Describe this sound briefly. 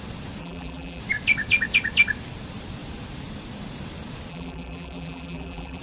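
Steady rush of a small waterfall cascading over rocks, with a songbird singing short phrases of quick chirping notes.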